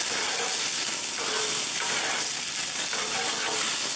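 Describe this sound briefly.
Hamburger patties sizzling on a grill grate over open flames: a steady hiss with many small crackles as fat drips into the fire and flares up.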